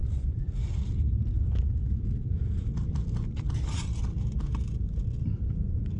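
Steady low wind rumble on an action camera's microphone, with irregular handling and movement noise from an airsoft player and his rifle, and a few sharp clicks near the end.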